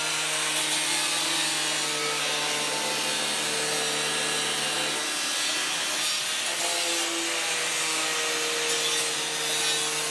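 Angle grinder with a cut-off disc cutting through rusted sheet-steel car body panels, its motor whine steady over a hiss of grinding. The steady tone drops out briefly about halfway and then picks back up as the disc works on.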